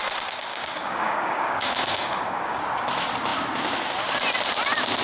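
Airsoft guns firing rapid full-auto bursts of sharp cracks at about ten shots a second: a burst of about nine shots at the start, a shorter one about two seconds in, and a longer burst of about a dozen shots near the end.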